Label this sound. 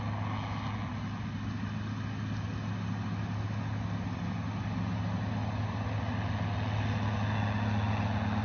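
farm machinery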